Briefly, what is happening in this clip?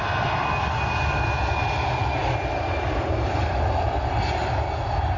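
Airbus A319-111's CFM56 jet engines spooling up to takeoff power.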